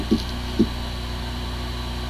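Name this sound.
hard drive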